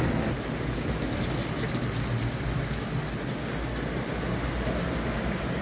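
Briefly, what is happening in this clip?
Bing live-steam 0 gauge tinplate locomotive and its passenger cars running on tinplate track: a steady rolling rumble and clatter of wheels on the tin rails.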